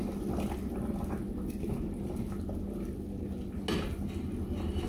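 Plastic ladle stirring and scooping broth in a metal pot, with soft liquid sounds and one sharp knock against the pot about four seconds in, over a steady low hum.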